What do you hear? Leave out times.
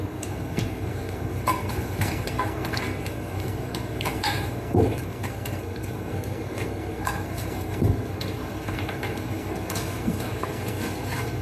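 Metal tube cake pan being greased by a gloved hand, with soft rubbing and scraping inside the pan.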